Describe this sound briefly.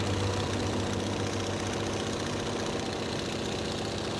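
Airplane engine running steadily, heard from on board.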